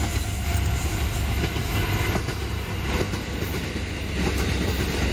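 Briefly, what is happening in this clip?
JR Hokkaido KiHa 183 series diesel limited express train passing close by at speed: a loud, steady rumble of diesel engines and wheels on rail, with some clatter over rail joints. It fades as the train goes.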